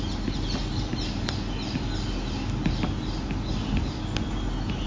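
Small birds chirping in the background, in quick repeated high chirps, over a low steady hum, with a few sharp clicks.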